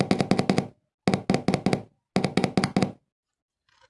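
A small speaker crackling in three bursts of rapid pops, each under a second long, as its wire is rubbed against a 6 V battery terminal, making and breaking contact.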